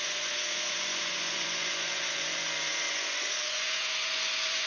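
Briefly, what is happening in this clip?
Electric angle grinder with a metal cutoff wheel cutting through 1/4-inch steel all thread rod: a steady high whine over a harsh grinding hiss.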